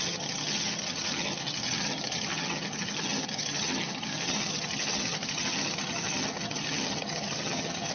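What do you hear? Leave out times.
Supercharged 484 Keith Black Hemi running on alcohol in a front-engine dragster, idling steadily and loudly.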